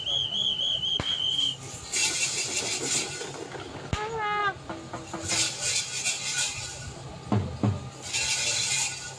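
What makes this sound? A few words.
whistle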